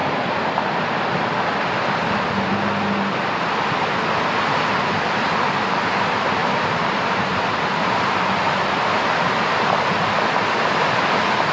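Flood-swollen creek rushing, a steady dense rush of fast muddy water over rocks that grows a little louder toward the end.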